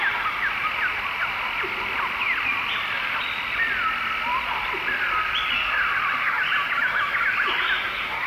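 A dense, steady chorus of many small wild animal calls: overlapping short chirps, quick whistled sweeps and buzzy trills, with no single call standing out.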